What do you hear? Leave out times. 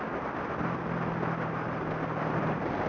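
Wind rushing over the microphone of a sport motorcycle riding at highway speed, with its engine and tyre noise underneath.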